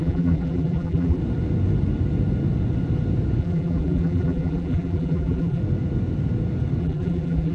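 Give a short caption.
Jet airliner cabin noise heard from a seat over the wing during descent toward landing: a steady, loud low roar of engines and airflow with a few faint constant whine tones above it, unchanging throughout.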